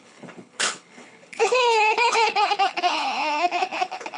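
Baby laughing in a long run of quick pulsing laughs that waver up and down in pitch. A single sharp tap comes shortly before the laugh begins.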